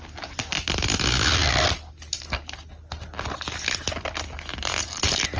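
Plastic shrink-wrap label being torn open and peeled off a plastic toy capsule ball: one loud tear about a second in, then crinkling and crackling as the film comes away.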